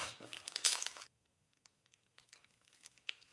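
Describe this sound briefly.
Thick pink slime being squeezed, stretched and pressed by hand, making squishy, crinkly sounds.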